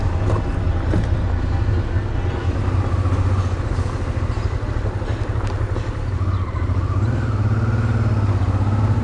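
Honda Transalp 650's V-twin engine running steadily while riding at road speed, a constant low drone under a haze of wind and road noise.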